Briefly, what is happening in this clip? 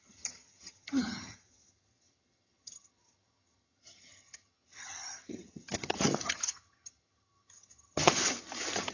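An adhesive bandage and its wrapper being torn and peeled in short rustling, tearing bursts with pauses between them.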